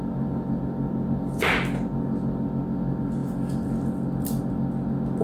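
Hand prep of shallots with a small knife: one sharp clack with a short ring about one and a half seconds in, and a couple of faint ticks later, over a steady low hum.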